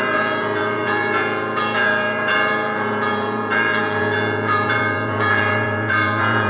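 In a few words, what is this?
church bells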